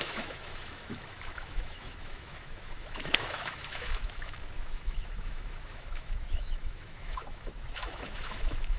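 Splashing and knocks as a hooked bass is played at the surface beside a bass boat and netted, with a few sharp strokes near the start, about three seconds in and near the end. A low rumble builds from about halfway.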